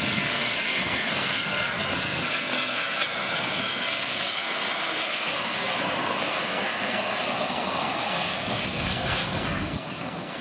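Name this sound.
jet airliner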